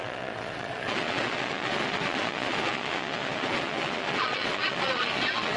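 Water rushing and churning as it pours through the lock gate into the lock chamber, filling the lock; the rushing gets louder about a second in. A few short high-pitched sounds cut through it about four and a half to five and a half seconds in.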